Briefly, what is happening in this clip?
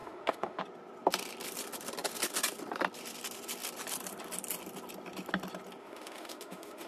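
A few sharp taps and scrapes of a block of butter being rubbed over a metal baking pan.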